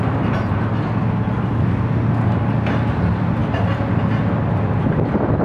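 Komatsu PC 800-8 high-reach demolition excavator's diesel engine running steadily under load, with a few faint knocks from the demolition tool working the concrete.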